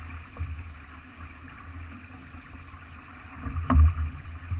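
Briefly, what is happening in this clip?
Farr 40 racing sailboat under way: surges of low rumbling noise from wind and water, broken by several sharp knocks.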